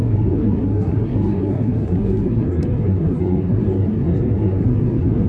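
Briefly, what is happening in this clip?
Airbus A320 cabin noise from a window seat over the wing during descent: a steady drone of engines and airflow.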